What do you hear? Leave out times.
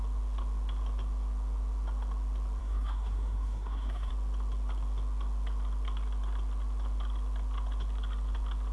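Computer keyboard typing: runs of quick, irregular keystrokes over a steady low hum.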